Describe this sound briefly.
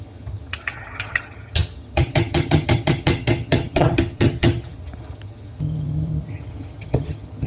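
Battery-powered handheld mini mixer (milk frother) running, its small wire whisk churning beaten eggs in a plastic jug.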